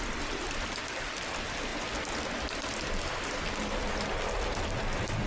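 Steady rainfall with scattered sharp ticks of single drops landing close by. A low rumble of thunder starts to build near the end.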